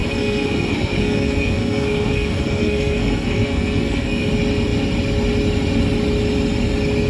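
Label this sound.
ship machinery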